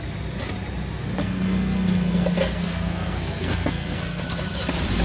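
Steady low rumble of roadside traffic, with a vehicle engine passing by in the first half. A few faint taps of a steel jigger against a plastic jug.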